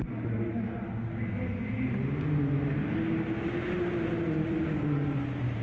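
Rally car engine running hard, its pitch climbing and falling as the revs change.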